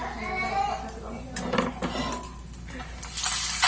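A frying pan and utensils being handled: a sharp knock right at the start, a few clinks, then a burst of scraping noise near the end as the pan holding the fried egg is lifted off the stove.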